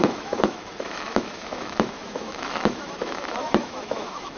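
A fireworks display with aerial shells bursting: a string of sharp bangs, about one a second, two in quick succession near the start.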